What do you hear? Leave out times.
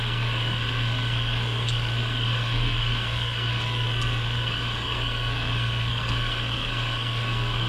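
Steady mechanical hum with a low drone and several steady higher tones, like a room air conditioner or fan running, broken by a few faint sharp clicks.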